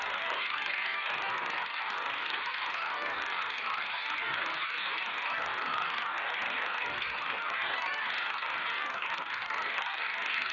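Steady rushing of wind and water around a Solo sailing dinghy under way on choppy water, an unbroken noise with no distinct knocks or tones.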